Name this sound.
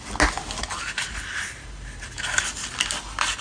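plastic wrapper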